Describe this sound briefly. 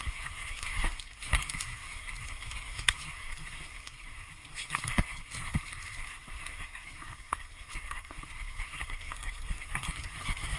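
Mountain bike riding fast downhill over a stony dirt track: tyres crunching over loose stones and the bike rattling and knocking with each bump, over wind buffeting the microphone.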